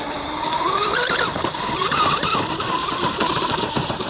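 Pro Boat Blackjack 42 RC boat's brushless motor whining as the throttle is opened, the pitch climbing over the first second or so to a high whine held near full throttle, with rough, crackling noise beneath it.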